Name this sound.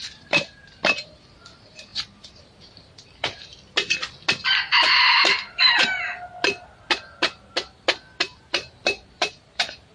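machete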